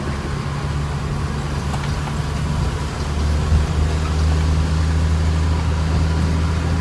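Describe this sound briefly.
Mercedes-Benz 1620 truck's diesel engine running while driving on a dirt road, heard from inside the cab.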